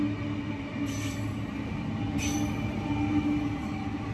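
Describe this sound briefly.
Sydney double-deck electric passenger trains running past close by.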